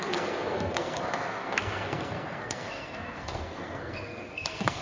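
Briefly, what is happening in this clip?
Badminton rally: sharp racket strikes on the shuttlecock, some from neighbouring courts, with a few short squeaks of shoes on the court floor, over the steady murmur of a large sports hall.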